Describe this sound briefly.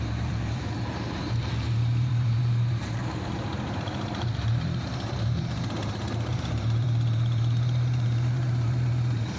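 Wooden pompong motorboat's inboard engine running with a steady low hum, pushing the boat along.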